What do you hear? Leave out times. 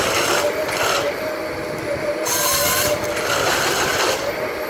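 Forest harvester with bogie tracks working under load: a steady whine from its engine and hydraulics, broken by repeated short bursts of the harvester head's chain saw cutting through the stem, and rattling and rumbling as the feed rollers pull the stem through the delimbing knives.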